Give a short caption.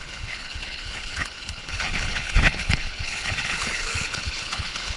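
Whine of a Kuberg Ranger 14 kW electric off-road motorbike's motor, rising and falling with the throttle, over low rumbling and knocks from the bike bouncing along a rough dirt trail.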